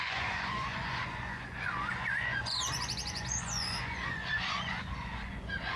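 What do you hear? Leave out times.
Male common blackbird singing: short phrases of whistled, gliding notes, with brief pauses between them.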